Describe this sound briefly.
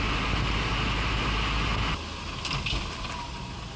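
Road noise inside a small car's cabin at about 70 km/h: a steady drone of engine, tyres and wind.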